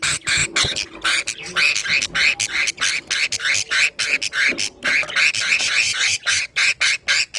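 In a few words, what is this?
budgie chick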